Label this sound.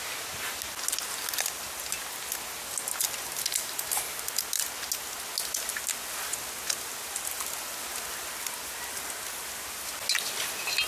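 shrimp shell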